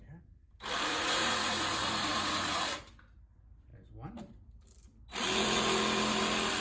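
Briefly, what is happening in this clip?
Jigsaw cutting a wooden board in five runs.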